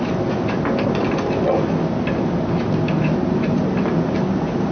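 Light, irregular metallic clicks and ticks of a bolt and hand tools being handled, with one louder knock a little under two seconds in.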